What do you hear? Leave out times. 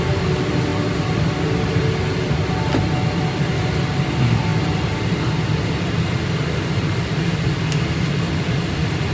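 Steady low rumble of an airliner cabin heard from a passenger seat, the even hum of the aircraft's air and engine noise.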